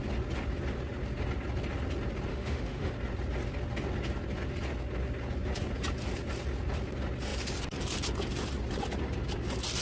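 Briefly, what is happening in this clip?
Steady low background rumble with scattered light clicks of handling.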